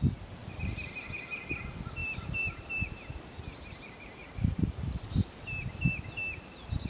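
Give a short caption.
Outdoor ambience: birds calling with repeated short chirps and quick trills, over a steady high insect-like tone, broken by low rumbling bumps on the microphone.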